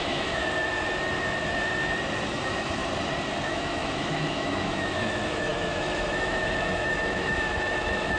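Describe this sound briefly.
Traxxas TRX-4 Sport RC crawler's electric motor and gear drivetrain whining under load as it tows a person in a wheelchair, over the rolling noise of its tyres and the wheelchair's wheels. The whine changes pitch as the speed changes.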